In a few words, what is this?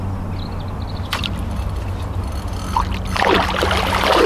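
fish splashing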